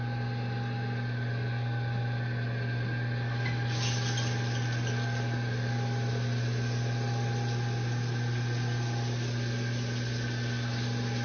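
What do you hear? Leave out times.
Shower running: water spraying from the shower head onto tile as a steady hiss over a steady low hum.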